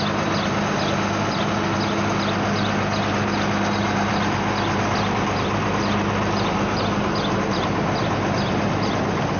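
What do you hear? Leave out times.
Fire trucks' engines running at idle.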